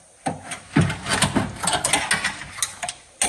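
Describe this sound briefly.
Door lock actuator and latch parts being worked by hand inside a Chevy Silverado's steel door shell.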